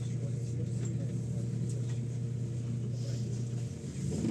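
Interior drone of a MAZ-107 city bus, its engine running with a steady low hum as the bus moves slowly. About four seconds in, the hum briefly dips, then comes back.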